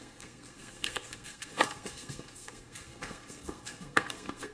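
A KitchenAid 3.5-cup food chopper being handled and taken apart: scattered light clicks and knocks of its parts, about one a second.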